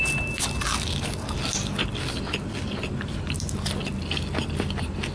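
Close-miked eating of a cheese kunafa: biting and chewing, with many small crisp crackles from the shredded kataifi pastry and wet mouth sounds. A short, steady high tone sounds at the very start and stops about half a second in.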